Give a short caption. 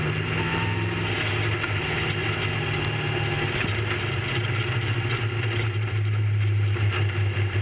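Big-block V8 of a dirt modified race car, heard from inside the cockpit, running at a fairly steady pitch.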